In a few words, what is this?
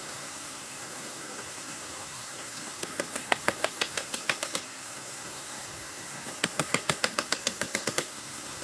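hammer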